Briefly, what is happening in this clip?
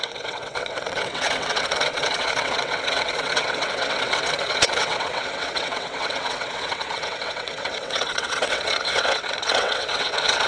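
Onboard road noise from a drift trike coasting down a steep asphalt road: its wheels rolling and sliding on the tarmac in a steady rush.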